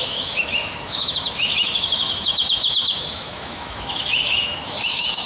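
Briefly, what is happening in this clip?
Several songbirds singing at once, a busy chorus of chirps and rapid trills throughout.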